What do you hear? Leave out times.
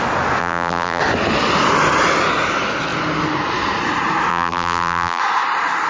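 Road traffic on a two-lane road.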